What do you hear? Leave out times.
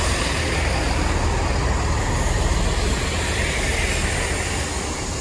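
Chiltern Railways Class 165 diesel multiple unit running along the platform.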